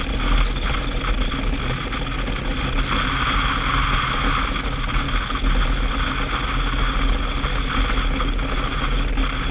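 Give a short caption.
DN iceboat under sail: a steady rush of wind and the hiss and rumble of its steel runners over smooth ice.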